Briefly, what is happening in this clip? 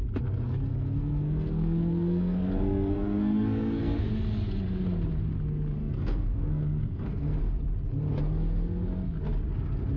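Mazda MX-5's four-cylinder engine heard from inside the cabin, repeatedly revving up under acceleration and falling away as the car is driven hard between cones, with a steady low road and tyre rumble underneath.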